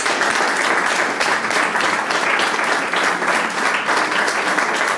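Small audience applauding steadily: dense, even clapping that starts just before and continues unbroken.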